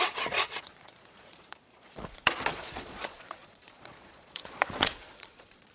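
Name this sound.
hand saw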